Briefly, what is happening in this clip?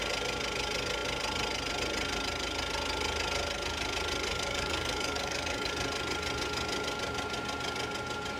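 Rottler F90Y CNC mill's end mill cutting the engine block deck around a water hole: loud, steady, hissy cutting noise over a steady spindle whine.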